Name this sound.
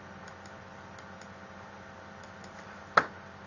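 computer mouse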